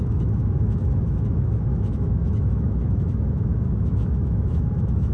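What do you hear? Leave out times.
An Airbus A330-900neo's Rolls-Royce Trent 7000 turbofans spooling up to takeoff thrust, heard from inside the cabin.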